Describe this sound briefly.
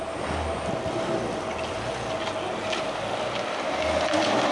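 Alfa Romeo GT's 3.2 V6 accelerating hard around the estate and passing by several times with a BMC CDA carbon intake airbox fitted, its engine and induction note rising as the car comes near and fading as it drives off.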